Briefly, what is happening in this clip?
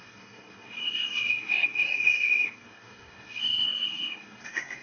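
Caged puppies whining. There are two drawn-out, high-pitched whines.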